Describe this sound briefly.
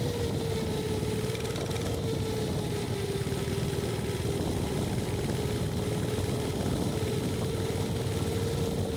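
Mini bike engine running steadily under way, its pitch drifting gently up and down with the throttle, over a constant rushing noise.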